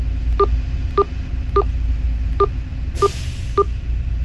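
Sonim XP5S phone's key beeps: seven short two-tone beeps about every half second to second as the navigation key is pressed to scroll down a menu list. A brief hiss about three seconds in.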